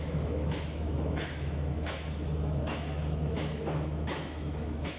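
A butcher's cleaver chopping meat on a block, evenly spaced blows about one every 0.7 s, over a steady low hum.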